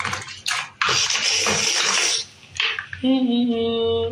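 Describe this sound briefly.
Water splashing and sloshing in a soapy bathroom sink as toy figures are pushed through it, in short irregular bursts.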